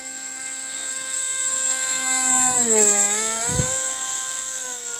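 Brushless outrunner motor (2600KV) of an electric pusher foam RC plane whining through its 6x4 propeller as the plane flies past: the whine grows louder to a peak about three seconds in, its pitch dipping and coming back up, then fades. A brief low thump just after the peak.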